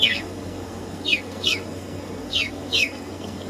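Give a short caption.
Black Marans chicks peeping: short, high, falling peeps, often two to four in quick succession, over a steady low hum.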